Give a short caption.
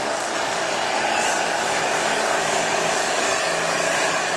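Turbocharged Farmall farm-stock tractor's diesel engine running under heavy load as it pulls a weight-transfer sled down the track.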